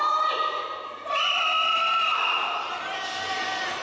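High-pitched voices calling out in long, drawn-out shouts, held for about a second each and changing pitch from one call to the next.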